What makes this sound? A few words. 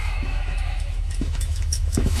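hand tools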